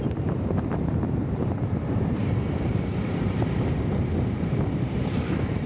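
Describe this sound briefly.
Wind buffeting the microphone while riding along a road: a loud, steady low rumble, with the riding vehicle's noise mixed in.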